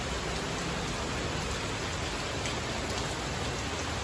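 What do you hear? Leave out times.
Steady rain falling on dense tropical foliage: an even hiss with faint scattered drop ticks.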